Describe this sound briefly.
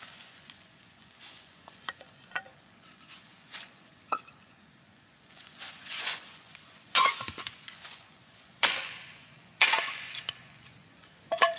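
Firewood being chopped and split with a hatchet.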